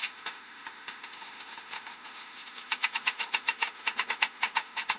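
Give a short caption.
Kitchen knife chopping on a wooden cutting board, slicing fennel, scallions and cherry tomatoes: sharp, uneven knocks.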